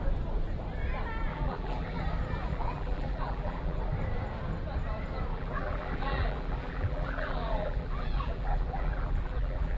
頭城鎮城北里, Yilan County - In Sports Park
In Sports Park, Birdsong, Very hot weather, Traveling by train, Child's voice
Yilan County, Taiwan, 7 July 2014, 15:46